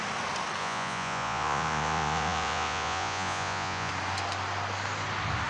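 Road vehicle running past: a steady low engine hum under a haze of road noise that swells about one and a half seconds in, the hum dropping away shortly before the end.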